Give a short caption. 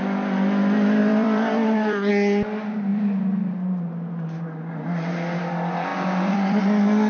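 Rally car engine revving hard on a stage, its note climbing and dropping back again and again through the gear changes as it drives up the road.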